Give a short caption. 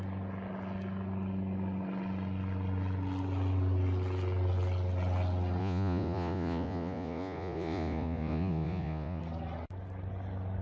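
Single-engine Cessna light aircraft flying low overhead, the steady drone of its piston engine and propeller falling in pitch as it passes.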